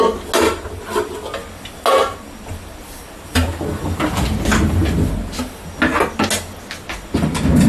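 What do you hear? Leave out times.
Kitchen bowls and utensils being handled on a counter: sharp clinks and knocks of ceramic and glass scattered through, with a few longer, duller handling noises in between.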